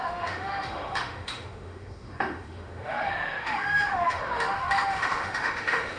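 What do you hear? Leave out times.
People talking, with a few sharp clicks in between.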